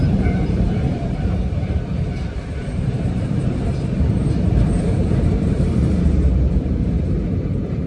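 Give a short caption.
Cabin noise of a narrow-gauge Yokkaichi Asunarou Railway train car under way: a steady low rumble of wheels on rail and running gear.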